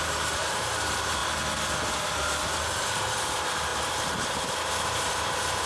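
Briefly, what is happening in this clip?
Komatsu PC1250 LC excavator's diesel engine running steadily while the hydraulic boom and arm are lowered and curled.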